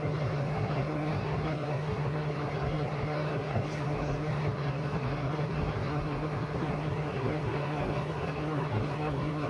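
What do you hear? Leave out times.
MÁV class M41 diesel-hydraulic locomotive's V12 diesel engine running steadily, a deep even drone with a rumbling undertone.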